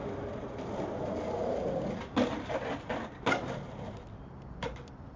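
Skateboard wheels rolling on concrete, then two sharp clacks of the board striking, about a second apart, followed by a few lighter knocks.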